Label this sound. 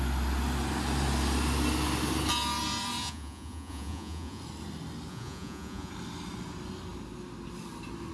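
truck engine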